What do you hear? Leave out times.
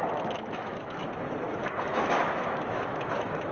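Foosball play on a Lehmacher table: repeated sharp clicks and clacks of the ball striking the plastic players and the table walls, with the rods knocking, over a steady background din.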